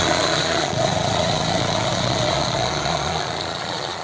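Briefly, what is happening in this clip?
Small motorcycle riding away, its engine fading steadily until it is barely heard.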